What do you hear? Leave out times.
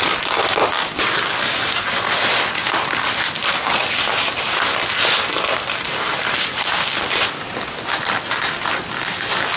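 Black leather uniform shirt rustling and crinkling as hands press and handle its pocket flap and collar, with scattered small creaks and clicks.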